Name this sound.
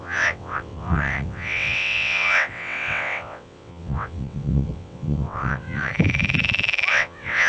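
frog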